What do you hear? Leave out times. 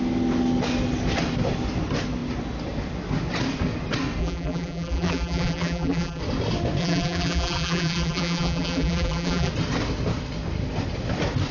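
Train wheels clattering over rail joints as the coaches of the 12245 Duronto Express pass close by: sharp, irregular clicks over a steady rumble.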